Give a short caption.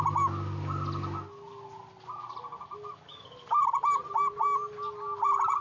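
Zebra doves (perkutut) singing.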